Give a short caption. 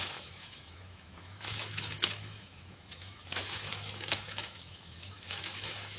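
Leaves and branches rustling and crackling in repeated bursts as a leafy shrub is pruned by hand, with a few sharp snips of pruning shears.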